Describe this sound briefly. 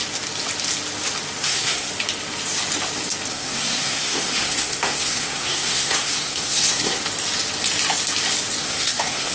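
Marinated chicken pieces sizzling in a nonstick frying pan as they are stirred and turned with wooden utensils, which click and scrape against the pan now and then.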